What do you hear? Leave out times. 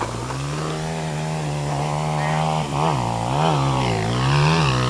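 MXF 250 Cross motocross bike's engine heard at a distance.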